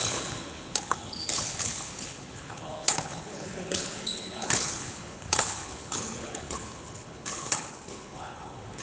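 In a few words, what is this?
shoe squeaks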